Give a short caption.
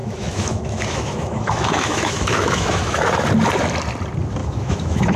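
Water sloshing and splashing around a fishing kayak, with wind on the microphone.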